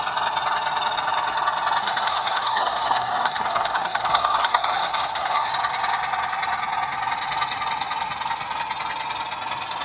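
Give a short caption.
Diesel engine sound from the sound decoder of an OO gauge model BR diesel locomotive, running steadily and thin with little bass.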